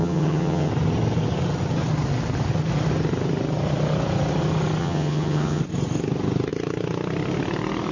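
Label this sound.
motorcycle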